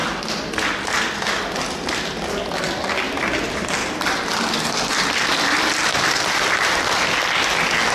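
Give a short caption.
Audience applauding.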